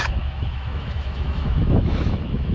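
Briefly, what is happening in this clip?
Steel brick trowel working mortar and bricks as a course is laid: irregular sharp clicks and scrapes of steel on brick and mortar as mortar is cut off and bricks are tapped down. A steady low rumble runs underneath.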